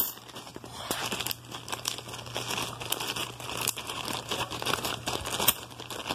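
Clear plastic zip-top bag crinkling as hands handle it and press its green seal shut, a quiet, continuous run of small crackles.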